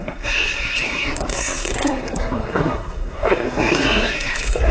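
Spinning reel being cranked while a hooked fish pulls on the line, a mechanical winding with scattered clicks. Sea water washes against the rocks below in two swells.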